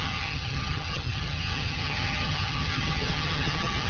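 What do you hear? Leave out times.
Steady, muffled rumble of a bike ride heard from inside a fanny pack, with a few short knocks from jostling along the way.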